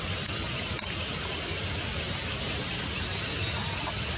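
Steady outdoor forest background noise, an even hiss, with one sharp click about a second in and a couple of faint ticks.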